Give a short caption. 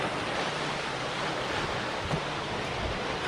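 Wake water rushing and churning past the hull of a sailing boat under way, a steady hiss.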